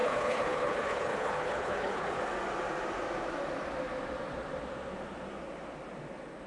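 Turbocharged Toyota 5L diesel Hilux on a chassis dyno coasting down after a full-throttle pull, off the throttle. The wheels and rollers spin down with a whine that slowly falls in pitch and fades.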